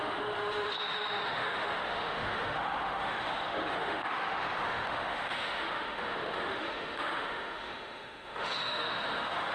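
Table tennis ball striking bats and the table: scattered sharp clicks about a second or two apart, some with a brief high ring.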